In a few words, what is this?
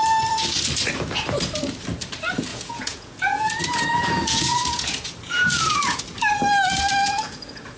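dog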